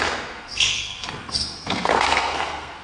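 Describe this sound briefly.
Squash rally.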